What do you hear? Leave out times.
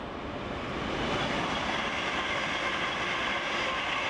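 Train passing along a station platform.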